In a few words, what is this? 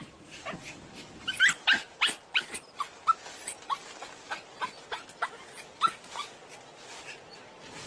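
dog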